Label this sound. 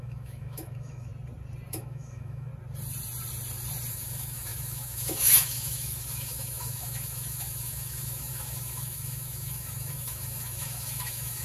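water tap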